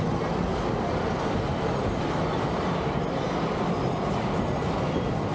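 Passenger train rolling along the track, heard from inside an open-sided coach: a steady, even rumble of the cars running.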